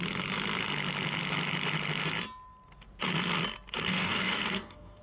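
Ryobi cordless drill hammer-drilling a bolt hole into a concrete slab: one long run of about two seconds with the motor note sagging a little under load, then two short bursts.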